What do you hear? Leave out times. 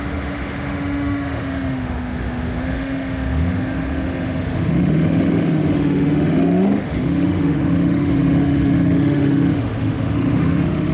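Lifted mud truck's engine running steadily on huge mud tyres.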